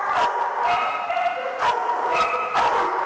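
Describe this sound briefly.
Several dogs barking and yipping over one another without a break. Held, higher-pitched calls at several different pitches run between the barks.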